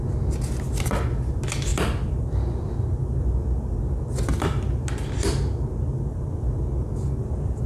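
A deck of stiff cardstock oracle cards being flipped through by hand: a soft sliding swish as a card is drawn off the deck, then a sharp snap of card on card, four times in two pairs about a second apart.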